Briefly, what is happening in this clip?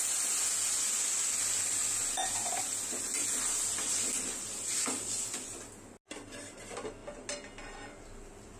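A metal spatula scrapes and taps a steel kadai as semolina is roasted with vegetables.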